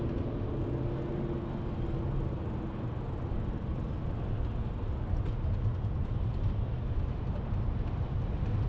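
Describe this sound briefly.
Wind rushing over the microphone of a moving bicycle, a steady low rumble, with city traffic passing around it.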